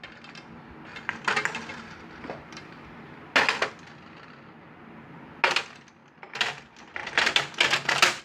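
Glass jars and a ceramic pot being set down one after another on a metal cake pan: irregular knocks and clinks a second or two apart, with a quick run of clinks near the end.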